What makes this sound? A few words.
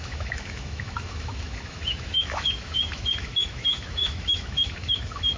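duckling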